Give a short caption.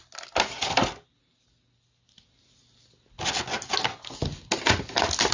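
Stiff clear plastic clamshell packaging crinkling and clicking as an action figure and its accessories are worked out of it by hand.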